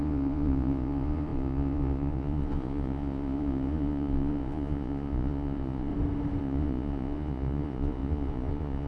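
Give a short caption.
BMW K 1600 GT's inline-six engine running steadily at cruising speed, its note rising and falling a little with the throttle, over a constant rush of wind and road noise.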